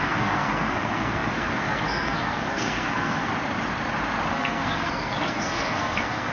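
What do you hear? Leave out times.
Steady outdoor background noise with scattered faint, short bird chirps.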